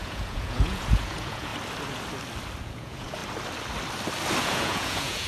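Small waves lapping on a sandy, pebbly shore, one wash swelling up the beach and fading near the end. Two short low thumps about half a second in.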